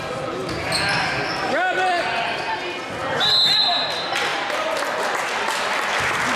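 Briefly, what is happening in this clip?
Basketball game sounds on a hardwood court: the ball bouncing, sneakers squeaking, and shouts from players and crowd, echoing in the gym.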